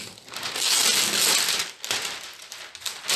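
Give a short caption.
Brown masking paper being pulled off a dispenser roll, torn away and crumpled into a ball by hand.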